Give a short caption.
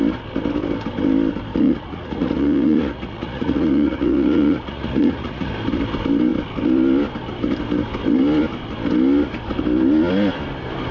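Off-road vehicle engine revving up and down over and over.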